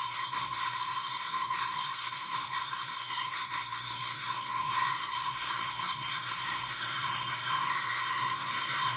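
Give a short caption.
Grinder motor running with a steady hum.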